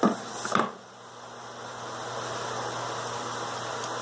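Handling of a smartphone and its box: a short rustle, then one sharp click about a second in as the phone is set down. This is followed by a faint steady hiss with a low hum.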